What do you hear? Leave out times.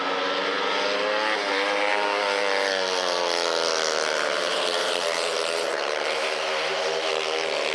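Several speedway motorcycles racing together, their 500 cc single-cylinder methanol engines revving up and down as they go round the dirt oval.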